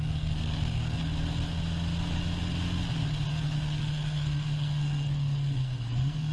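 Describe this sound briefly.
Motorcycle engine running at road speed while riding, its pitch shifting up and down in steps several times.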